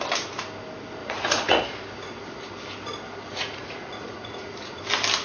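A few scattered light knocks and clinks as a glass mixing bowl and a roll of cling film are handled on a countertop. The loudest knock comes a little under one and a half seconds in, with a small cluster about four and a half seconds in.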